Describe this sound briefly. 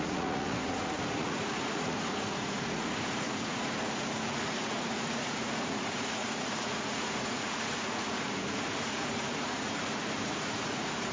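Lobster boat's engine running steadily under way, with the rush of water spraying off the hull over it.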